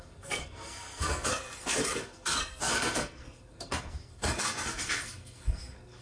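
Irregular kitchen handling noises: scattered knocks and clatter, with a few dull thumps.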